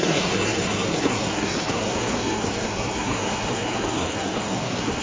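Steady rushing of water pouring through a canal sluice gate.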